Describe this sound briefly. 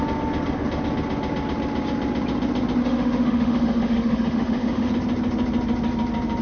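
Maytag Bravos XL washing machine draining: its drain pump running with a steady hum, pumping water out through the drain hose into a sink.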